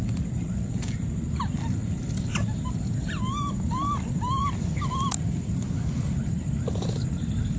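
Outdoor ambience: a steady low rumble with a thin, steady high-pitched tone over it. Midway come four short calls that rise and fall, about half a second apart, along with a few faint clicks.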